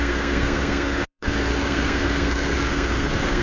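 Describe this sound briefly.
Steady low hiss with a faint constant hum, the background noise of a webcam-style recording.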